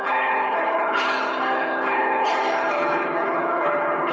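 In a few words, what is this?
church bell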